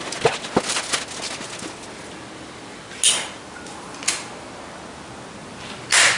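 Light knocks and scrapes as a clay-graphite crucible is settled into a homemade foundry furnace, then a few sharp scratchy snaps, the loudest near the end, as a match is struck to light the furnace's propane burner.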